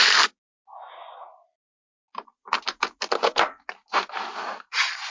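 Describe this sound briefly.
Small magnetic balls clicking and scraping: sheets of magnet balls slide against a plastic card.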